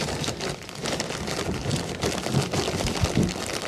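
Zip-top plastic bag crinkling as hands handle it, with dried soil shifting inside, a dense run of small crackles and a soft thump about three seconds in.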